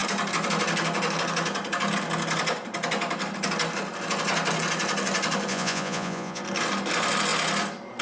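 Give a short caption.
A wood lathe cutting with a gouge into a spinning wood blank.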